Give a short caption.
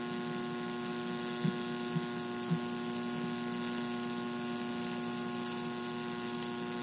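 A 12,000-volt high-voltage supply buzzes steadily.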